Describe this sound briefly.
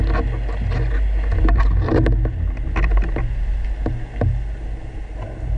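Underwater sound picked up by a camera mounted on a wooden speargun: a steady low rumble of water moving past the housing, with many irregular knocks and clicks as gear and line bump against the gun.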